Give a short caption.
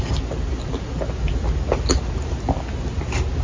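Close-miked chewing of a frozen cream-filled milk bun: soft, wet mouth sounds and small clicks scattered irregularly, over a steady low hum.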